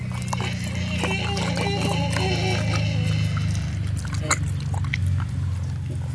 Rushall Farm, Scratchface Lane, Bradfield, UK - Pig and donkeys
This is the sound of the pig at Rushall Farm getting some leftovers. You can hear her noisily eating and the sound in the background is the braying of a pair of donkeys in a nearby field. There are alpacas here as well, but they don't make much sound.
Reading, UK